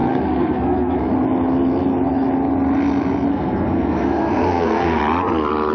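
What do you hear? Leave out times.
Several kart-cross buggies' motorcycle engines racing together, several engine notes overlapping.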